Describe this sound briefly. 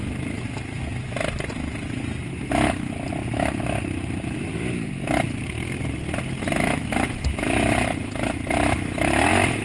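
Dirt bike engine running and revving on a rough, muddy trail.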